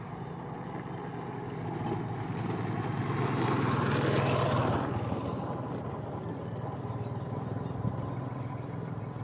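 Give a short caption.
Small motorcycle passing close by.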